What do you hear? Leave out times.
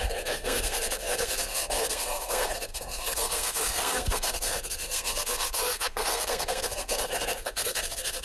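Thick felt-tip marker drawn across paper: the tip rubbing and scratching in repeated strokes as the lines are traced, with a few brief pauses between strokes.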